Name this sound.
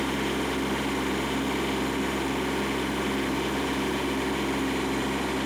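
tractor engine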